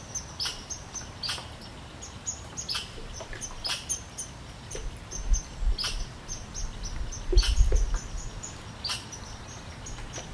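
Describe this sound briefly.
Eastern chipmunk chipping.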